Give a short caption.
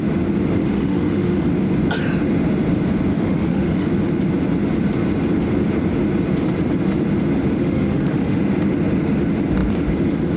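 Cabin noise of a Boeing 737-800 taxiing after landing: a steady low rumble from its CFM56-7B engines and the airframe rolling over the taxiway.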